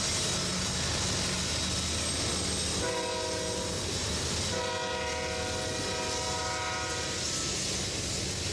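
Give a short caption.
Diesel freight locomotives rumble past.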